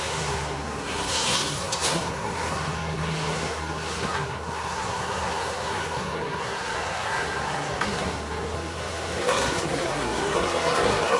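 Bobcat S220 skid-steer loader's diesel engine running steadily as the machine drives and turns on gravel, with a whine from the drive that changes pitch about ten seconds in. A few short scraping noises come and go over the engine.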